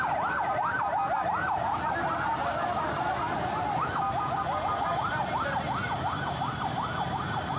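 Emergency-vehicle sirens in a fast yelp, sweeping up and down about three times a second. Through the middle a second siren overlaps out of step, and a low rumble runs underneath.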